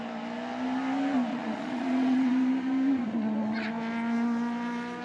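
Citroën Saxo rally car's four-cylinder engine running hard at high revs, its pitch dropping three times as it shifts up: about a third of a second, a second and a half and three seconds in. The sound cuts off abruptly at the end.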